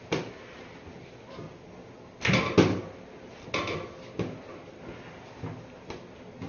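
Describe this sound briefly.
Scattered knocks and thumps on a metal worktable as porotta dough is pinched off and rolled into balls by hand.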